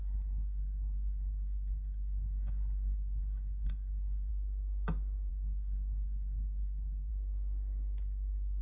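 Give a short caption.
Sharp, irregular clicks and ticks of steel tweezers picking at the small metal and plastic parts of a miniature variable capacitor being taken apart.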